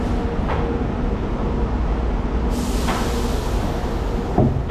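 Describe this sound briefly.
SRT high-speed train (KTX-Sancheon) standing at a station platform: a steady electrical hum over a noisy rumble.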